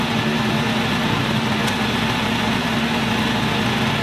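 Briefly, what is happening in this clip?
Woodland Mills HM130 Max sawmill's gas engine idling steadily between cuts, the blade not cutting.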